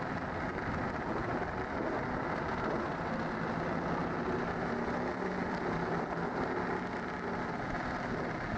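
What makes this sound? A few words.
dragster engine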